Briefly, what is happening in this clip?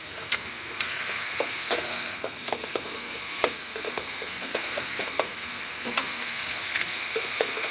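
Sliced uri beans and potato sizzling in hot oil in a pan while being stir-fried.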